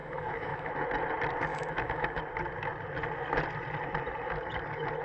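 LGB G-scale garden-railway train running, heard from a camera riding on its wagons: the steady drone of the locomotive's electric motor and gearing, with the wheels rolling and clicking irregularly over the track.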